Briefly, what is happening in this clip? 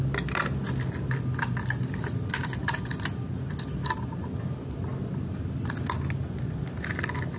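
Small plastic items being handled: scattered light clicks, taps and plastic crinkling as packaging and a small plastic spray bottle with a metal clip are picked up and moved.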